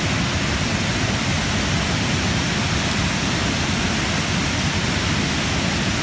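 Steady rushing noise of churning whitewater and wind, heaviest in the low end and unbroken.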